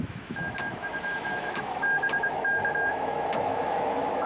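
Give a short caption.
Morse code from an amateur radio receiver: single beeping tones keyed on and off in dots and dashes over band hiss, several stations at different pitches.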